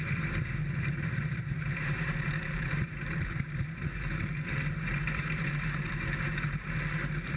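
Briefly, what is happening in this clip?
Dirt-track race car's engine running hard at steady high revs, heard from inside the open cockpit.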